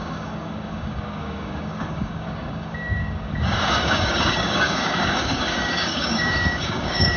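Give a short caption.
Komatsu PC210LC-10 excavator's SAA6D107E turbo diesel running low.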